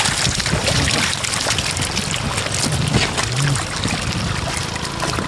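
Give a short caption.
Shallow floodwater trickling over gravel, with scattered splashes and slaps as stranded catfish flop in the puddle and are snatched up by hand.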